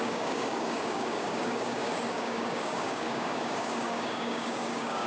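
Shinkansen bullet train rolling slowly along the platform: a steady rushing noise with a faint, even hum underneath.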